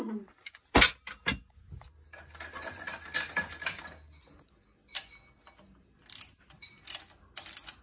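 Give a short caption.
Hand socket ratchet clicking and metal tools clinking as bolts are undone on a pit bike.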